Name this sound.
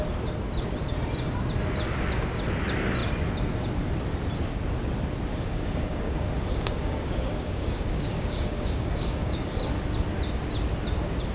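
songbird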